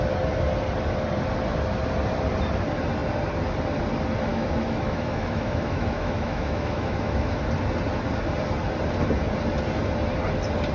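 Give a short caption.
Steady cockpit noise of an Airbus A220 with its engines running: an even rumble and airflow hum with a steady mid-pitched tone on top.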